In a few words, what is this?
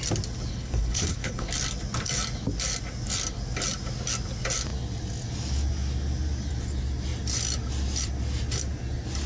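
ratchet wrench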